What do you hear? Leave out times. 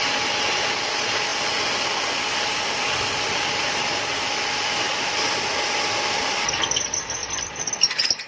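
HMT radial drilling machine running, its twist drill boring through thick steel plate: a steady machine noise with a faint high whine from the cutting.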